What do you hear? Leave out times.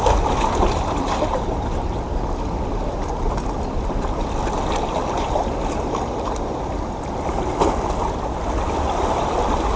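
Seawater washing and sloshing against the rocks of a jetty, over a steady low rumble of wind on the microphone.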